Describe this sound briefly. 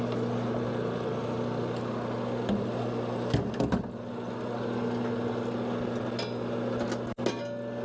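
Sunnen honing machine running with a steady motor hum while a 1979 Suzuki TS125 cylinder bore is stroked back and forth over the spinning hone stones, making a rhythmic gritty rasp.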